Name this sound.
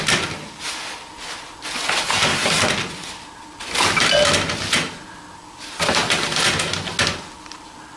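toilet paper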